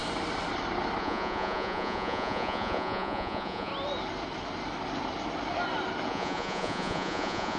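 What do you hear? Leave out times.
Heavy diesel engine of a mobile crane running steadily under load as it hoists a steel footbridge off a lorry trailer.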